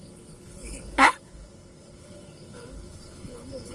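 Insects chirring steadily in the background, with a short spoken 'Hah?' about a second in and faint voices toward the end.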